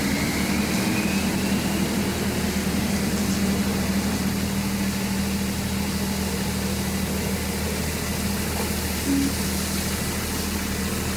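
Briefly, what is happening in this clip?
Mack garbage truck's engine running steadily at low speed as it rolls through a wheel-wash system, over a constant hiss of water jets spraying its wheels and undercarriage.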